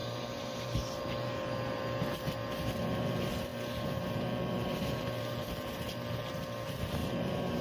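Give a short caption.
Vacuum cleaner running steadily through an extra-long crevice tool, its motor whine constant, with grit, lint and small plastic beads crunching and rattling as they are sucked up.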